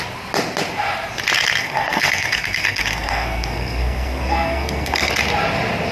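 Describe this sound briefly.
Foil wrapper crinkling and crackling as it is peeled off a plastic surprise egg, in several bursts between sharp clicks and taps of fingers on the plastic.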